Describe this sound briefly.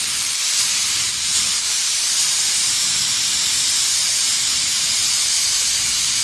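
A full-size gravity-feed paint spray gun hissing steadily as it sprays orange paint.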